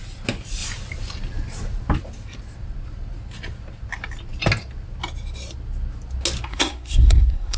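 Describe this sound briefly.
Clicks and clatter from a handheld oscilloscope and its probe leads being picked up and moved about on a workbench.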